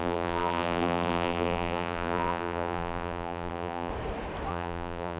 Trégastel, Bretagne.France. - Evening waves on the beach [grève blanche]
Tregastel, Grève blanche.Il fait déjà nuit.vagues sur la plages.Quelques voix.
Tregastel Grève blanche Beach.Night.Somes voices.
5 August 2011